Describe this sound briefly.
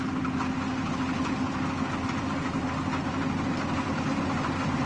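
Yanmar AW82GV rice combine harvester running steadily as it cuts rice, its diesel engine and threshing machinery making a continuous drone that grows louder as it draws near.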